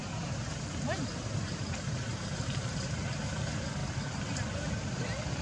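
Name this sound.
vehicle engine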